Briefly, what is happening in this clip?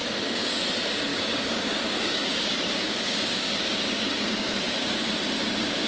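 Jet airliner engines.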